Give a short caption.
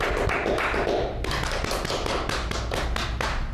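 Small audience clapping and cheering in an applause vote, thinning into a run of evenly spaced hand claps.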